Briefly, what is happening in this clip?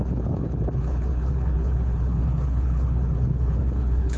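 A boat's engine running with a steady low hum, under wind and water noise, with a few sharp clicks and knocks scattered through.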